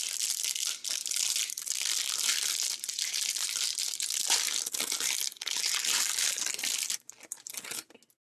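Clear plastic cellophane wrapper being torn open and peeled off a pack of trading cards, crinkling continuously and stopping about seven seconds in, with a few faint crackles after.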